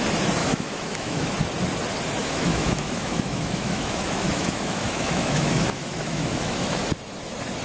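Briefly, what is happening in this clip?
Heavy rain falling steadily as a dense hiss of water.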